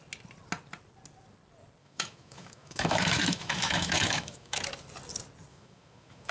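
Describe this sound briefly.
Handling noise.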